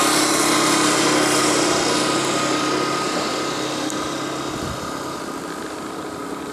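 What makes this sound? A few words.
vehicle engine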